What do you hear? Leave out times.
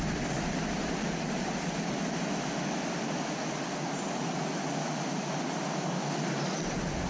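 Steady rush of creek water flowing over rocks, an even hiss with no change throughout.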